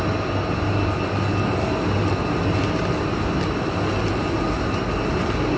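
Steady low rumbling hum of an underground metro station platform, with no train arriving.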